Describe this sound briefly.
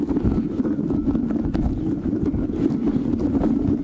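A squishy puffer ball with rubbery strands rubbed and squeezed by hand close to the microphone, a dense continuous rustling friction sound with rapid scratchy strokes.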